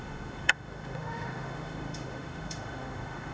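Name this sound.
ambient noise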